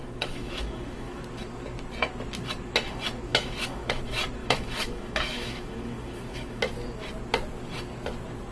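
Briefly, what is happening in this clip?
Steel palette knife scraping a paste of pigment and linseed oil across a glass slab, with frequent irregular clicks and taps of the blade on the glass.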